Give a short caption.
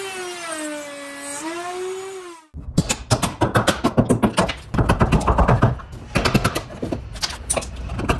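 A plunge router's motor whines while cutting into hardwood.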